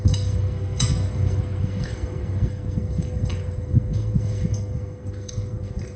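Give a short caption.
Eating by hand from a clear plastic food container: soft squishing of sauced food and scattered small clicks and crackles of the plastic, over a steady faint hum.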